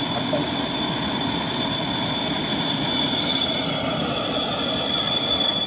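A kettle whistling steadily on a camping gas stove, one high, unbroken note over the burner's low rushing hiss.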